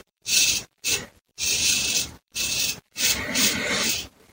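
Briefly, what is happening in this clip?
Soluna aluminium double-edge safety razor with a Wilkinson Sword blade scraping through lathered stubble.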